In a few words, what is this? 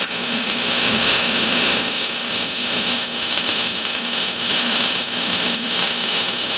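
TIG welder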